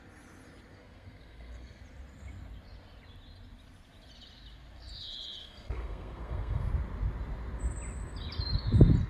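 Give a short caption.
Small birds chirping outdoors in short scattered calls.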